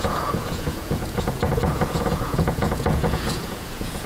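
Marker writing on a whiteboard: faint, irregular taps and scratches of the tip as letters are written.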